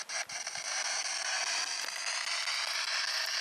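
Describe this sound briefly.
PSB-7 spirit box, a handheld radio sweeping through stations, giving a steady hiss of static that grows a little louder, broken by a few brief clicks and dropouts.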